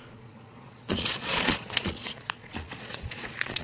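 Water-filled plastic bags crinkling and crackling as they are handled, starting about a second in.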